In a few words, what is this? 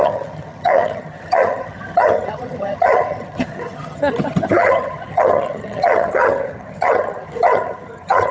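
dog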